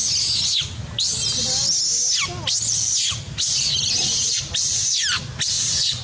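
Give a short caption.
Baby macaque screaming in distress.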